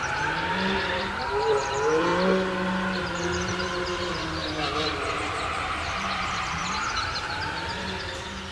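Distant car engine revving up and down, with many short high chirps over it; the sound fades out near the end.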